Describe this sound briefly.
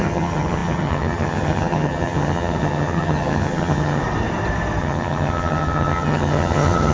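Caterpillar 990 wheel loader's diesel engine running under load as it dumps a bucket of coal into a truck trailer.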